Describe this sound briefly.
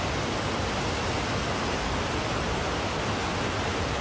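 Waterfall spilling down rock ledges into a pool, with the shallow stream below it, making a steady, even rush of falling and running water.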